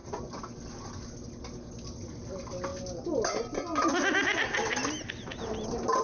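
Tap water running into a sink as dishes are washed. About three and a half seconds in, a louder run of quick calls that bend up and down joins in, with some clinks.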